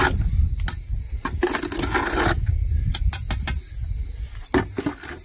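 Cement mortar being scraped out of a metal bucket with a trowel, scraping twice, then a run of sharp metallic clicks and knocks, the loudest near the end, over a steady low rumble.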